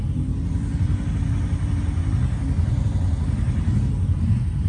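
Side-by-side UTV engine running as the machine drives past through mud, a steady low rumble.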